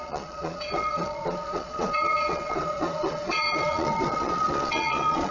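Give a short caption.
Narrow-gauge steam train passing a grade crossing.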